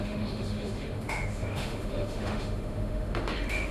cologne, alteburger strasse, kiosk
radioatmo, bestellung und service in kölner südstadtkiosk, morgens
- soundmap köln/ nrw
project: social ambiences/ listen to the people - in & outdoor nearfield recordings